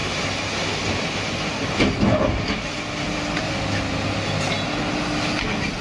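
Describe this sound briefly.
Sany SY215C crawler excavator working at full power demolishing a reinforced-concrete building: its diesel engine runs steadily under load with a faint whine, while the bucket breaks concrete, with repeated crunches, knocks and falling rubble.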